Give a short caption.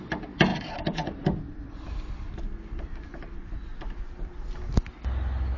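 Hand screwdriver driving screws through a mirror bracket into a metal car door: scattered small clicks, taps and scrapes.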